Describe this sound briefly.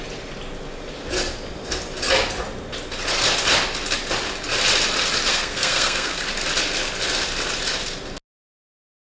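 Small irregular clicks, knocks and scrapes of handling, over a faint steady room hum.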